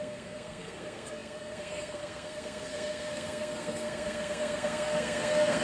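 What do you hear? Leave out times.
Electric-hauled freight train approaching and passing at speed.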